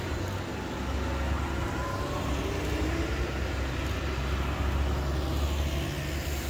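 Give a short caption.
Farm tractors driving past one after another, their diesel engines running with a heavy low drone that slides in pitch as each one passes.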